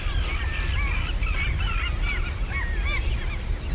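A flock of birds calling faintly, many short rising-and-falling calls overlapping throughout, over a low rumble.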